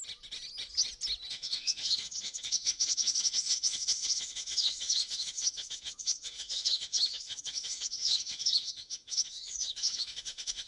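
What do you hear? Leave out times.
Sunbirds twittering: a dense, continuous stream of rapid high-pitched chirps and trills.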